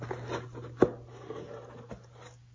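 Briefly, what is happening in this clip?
Packing paper being handled: rustling and crinkling in several bursts.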